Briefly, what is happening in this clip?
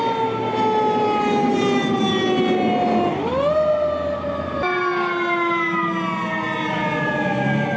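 Fire engine sirens wailing.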